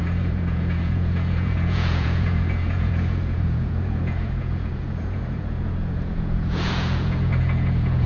Engineering Noise, Zoom H4n+ Rode NT4
New Taipei City, Taiwan, June 2012